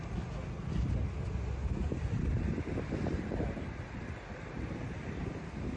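Wind buffeting the microphone outdoors, a low rumble that swells and fades irregularly and is strongest in the first half.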